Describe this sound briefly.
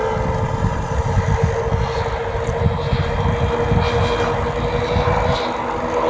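Twin Saito FG-19R3 three-cylinder gasoline radial engines of a large radio-controlled B-25 model droning steadily in flight overhead.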